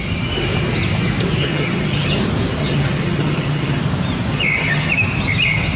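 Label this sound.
animal calls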